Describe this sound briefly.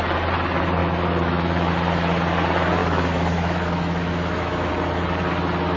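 Helicopter flying close overhead: a steady, even drone from its rotors and engine, with a constant low hum.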